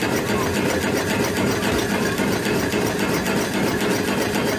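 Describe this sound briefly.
Homemade Stirling engine running at about 440 rpm, making a fast, steady rhythmic clatter.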